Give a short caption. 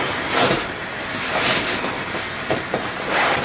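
Air hissing steadily out of the open valve of an OEX Evolution Prowl XL self-inflating sleeping pad as it is rolled up tight to deflate it, with short rustles of the pad's fabric being pressed and folded.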